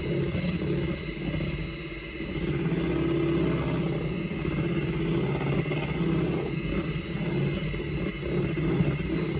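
Electric hand mixer running at a steady speed with an even motor whine, its beaters churning strawberry cheesecake batter in a bowl.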